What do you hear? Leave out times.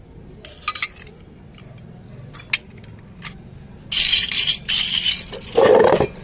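Miniature stainless-steel toy kitchen utensils clinking and scraping as they are handled and set down on concrete: a few light clinks.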